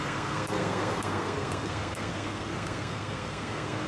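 Steady outdoor traffic rumble, with three faint clicks in the first half as a key pries at a glass bottle's cap that will not come off.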